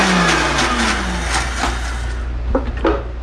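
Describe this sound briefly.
High-speed blender running briefly on a thick cilantro chutney, its whine dropping in pitch.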